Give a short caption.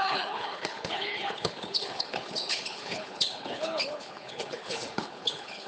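A basketball bouncing on an outdoor hard court during play, with irregular sharp knocks from the ball and players' movement, and voices shouting in between.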